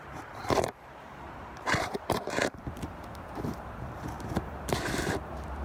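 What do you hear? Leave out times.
Handling noise from a phone being moved and set down on the ground: irregular scraping and rubbing on the microphone with a few sharp knocks.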